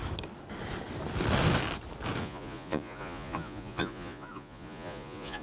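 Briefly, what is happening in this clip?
Eating sounds: spoons and chopsticks clicking against ceramic bowls, with chewing between the clicks.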